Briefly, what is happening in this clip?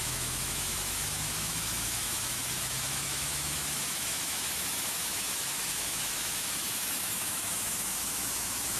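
Water pouring over the spillway of a small concrete dam into a rocky stream bed.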